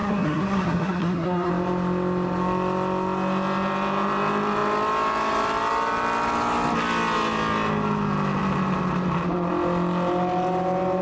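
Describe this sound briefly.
Ministock race car's four-cylinder engine, a Fox-body Mustang LX notchback, heard from inside the cockpit under race load.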